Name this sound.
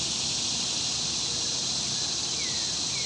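insect chorus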